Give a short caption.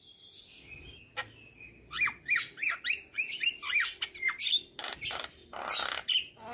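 Javan myna singing: a varied, fast run of clicks, chatters and harsh buzzy squawks in bursts, with brief pauses between phrases.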